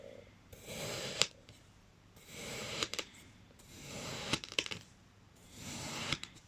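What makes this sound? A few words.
knife cutting sand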